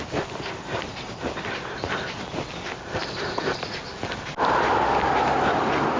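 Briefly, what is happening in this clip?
Footsteps crunching on gravel at an even walking pace.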